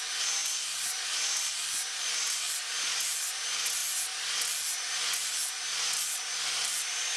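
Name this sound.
angle grinder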